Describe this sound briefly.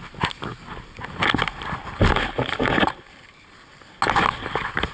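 Edges sliding and scraping over packed snow during a run down a ski slope, with wind rushing over the action-camera microphone.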